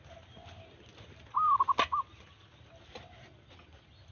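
Zebra dove (perkutut) lure whistle sounded once, about one and a half seconds in: a held note breaking into a quick warble of four pulses, imitating the dove's call to draw wild birds in. A sharp click comes just after.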